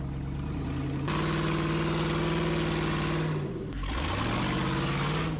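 Rock buggy's engine running under throttle as it crawls up a rock ledge. It gets louder and harsher about a second in, then the engine note drops briefly about three and a half seconds in and rises again as it is revved back up.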